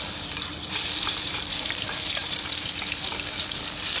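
Garlic and sliced red chillies sizzling loudly in hot oil in a wok. The sizzle starts suddenly and swells about a second in as more goes into the oil, with small clicks from stirring.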